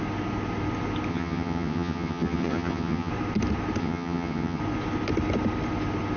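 Computer keyboard keystrokes, a few scattered taps with pauses between them, one sharper than the rest midway, over a steady low hum.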